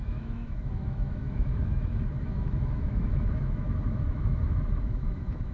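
Motorcycle engine running as the bike rides along, under a heavy, uneven low rumble that gets louder at the start and stays up.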